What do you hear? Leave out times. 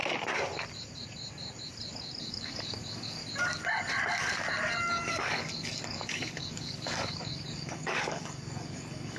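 Loose soil scraped up with a small plastic scoop and poured into a plastic toy dump truck.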